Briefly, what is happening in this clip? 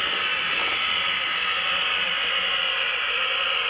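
Lionel LionChief Plus E33 O-gauge model electric locomotive running along the track: a steady whir of its motors and wheels mixed with the RailSounds electric-engine roar from its speaker.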